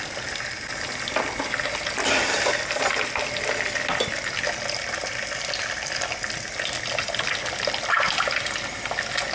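Egg frying gently in plenty of oil in a small pan, over heat kept low so it does not brown: a faint, soft sizzle with scattered small crackles, and one brief louder tap near the end.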